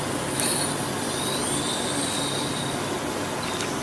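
A pause in the speech: a faint, steady hiss of room tone and background noise.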